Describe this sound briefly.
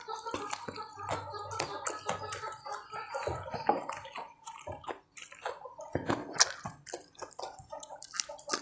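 Close-miked eating: wet chewing and mouth noises, with many small sharp clicks scattered through.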